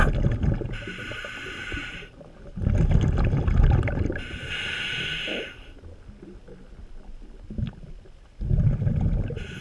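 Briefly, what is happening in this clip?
Scuba diver breathing through a regulator underwater: a hissing inhale.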